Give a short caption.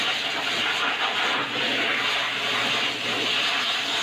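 Pet force dryer blowing air through its hose onto a wet dog's coat: a steady hiss of air.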